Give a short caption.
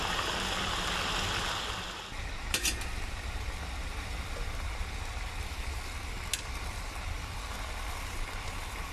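Rabbit pieces frying in oil in a wide metal pan, giving a steady sizzle.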